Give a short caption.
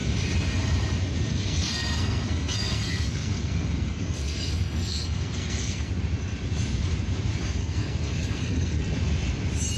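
Freight cars rolling steadily past on the rails, a continuous low rumble of wheels and trucks, with short high-pitched wheel squeals a few times along the way.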